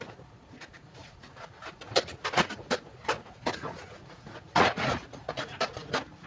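A series of sharp, irregular clicks and knocks, several a second at times, with the loudest knock about four and a half seconds in.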